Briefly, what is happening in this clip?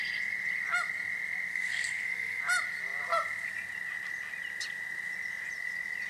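Canada goose giving repeated short honks, each falling in pitch, often in quick pairs.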